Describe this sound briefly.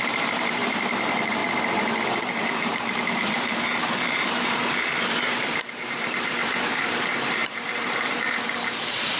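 HO scale model freight trains running on their track: a steady mechanical running hum of locomotive motors and rolling cars.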